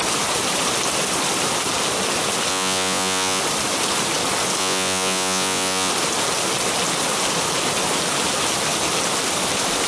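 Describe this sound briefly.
Steady rain: an even, continuous hiss with the fine patter of individual drops.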